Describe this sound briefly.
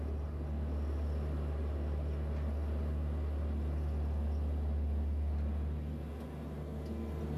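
Hitachi 110 hydraulic excavator's diesel engine running steadily under load while it digs and swings.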